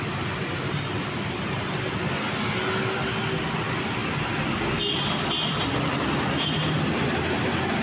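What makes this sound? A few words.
road traffic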